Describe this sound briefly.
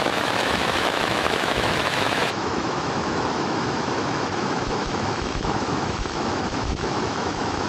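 Heavy rain falling steadily. It is heard as three spliced stretches.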